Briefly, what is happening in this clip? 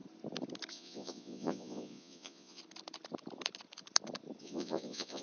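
Hand trowel digging and scraping into soil and small roots at the base of a juniper stump.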